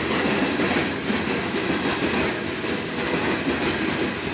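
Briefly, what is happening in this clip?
Freight train of coal hopper cars rolling past: steel wheels running steadily on the rail, with repeated clacks as the wheel sets cross the rail joints.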